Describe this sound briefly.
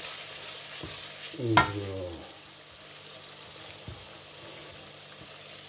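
Onion and spice masala with a little water just added, sizzling and bubbling in an aluminium karahi while it is stirred.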